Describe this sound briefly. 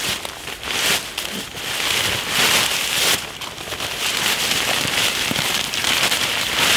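Crinkling and rustling of a tarp groundsheet being unpacked and spread out over dry leaves.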